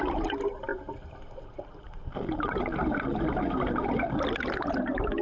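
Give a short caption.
Scuba regulator breathing heard underwater.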